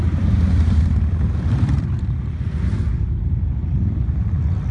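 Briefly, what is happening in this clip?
A steady procession of touring and cruiser motorcycles rumbling past one after another.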